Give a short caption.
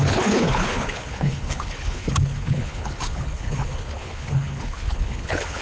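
Wind buffeting the microphone over water lapping against a small fishing boat.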